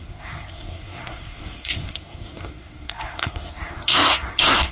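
A sharp click about two seconds in, then a cordless drill run in two short bursts near the end, each spinning up briefly, as it drills a test hole into a small wood offcut to check that the bit is not too big for the screws.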